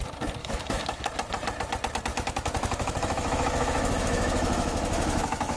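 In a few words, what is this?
diesel engine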